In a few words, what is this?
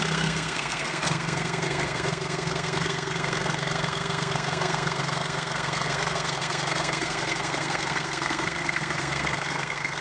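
diesel engine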